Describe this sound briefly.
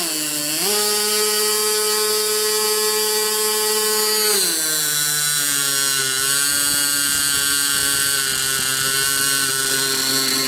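MVVS 49 8cc two-stroke glow engine with a tuned pipe running fast on a test stand, set slightly rich.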